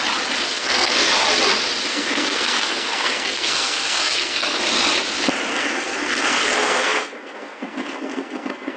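Fire hose nozzle spraying water in a loud, steady hiss that is shut off abruptly about seven and a half seconds in, with a single knock about five and a half seconds in.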